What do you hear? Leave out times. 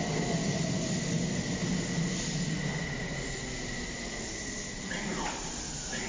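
Six-car Tokyu Meguro Line electric train running into an underground platform and braking. A heavy rumble of wheels and motors carries steady whining tones.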